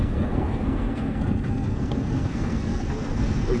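Two-stroke 40 hp Yamaha Enduro outboard motor running steadily on a small boat under way, with wind buffeting the microphone.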